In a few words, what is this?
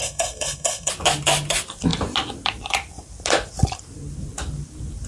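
spray bottle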